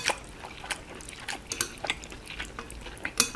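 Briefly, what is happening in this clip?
Close-miked eating of spicy chewy noodles in broth.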